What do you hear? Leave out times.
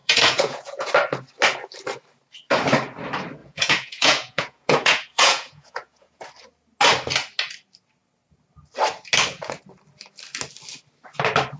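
Hands rummaging through hockey card boxes and packs: irregular knocks, scrapes and rustles of cardboard and wrappers.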